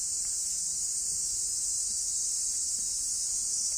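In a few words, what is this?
insects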